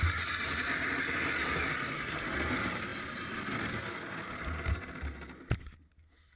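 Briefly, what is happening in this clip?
Bobsleigh runners sliding on the ice, a loud steady rushing scrape with wind on the sled-mounted microphone, fading as the sled slows in the outrun.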